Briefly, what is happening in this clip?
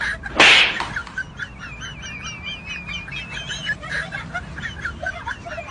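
Small birds chirping and warbling continuously.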